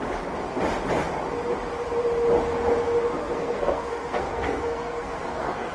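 Electric commuter train running, heard from inside the passenger car: steady rumble of wheels on the track with a few sharp clicks over rail joints, and a steady mid-pitched tone in the middle.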